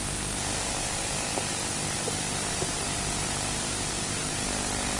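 Steady hiss with a low hum underneath and a few faint ticks.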